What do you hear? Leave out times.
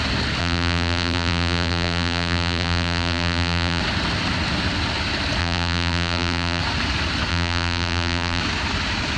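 Small creek water spilling over a low rock ledge into a pool.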